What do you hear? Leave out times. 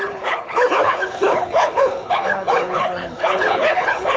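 A crowd of excited dogs barking and yelping all at once, with many short calls overlapping without a break.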